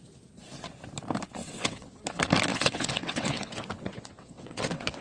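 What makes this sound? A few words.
tent fabric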